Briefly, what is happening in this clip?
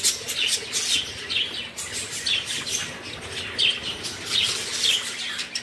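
A flock of budgerigars chattering while they feed, a dense, unbroken stream of rapid high chirps and warbles.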